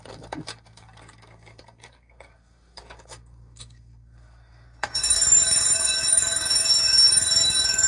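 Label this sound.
fire bell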